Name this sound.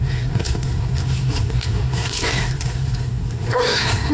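woman's voice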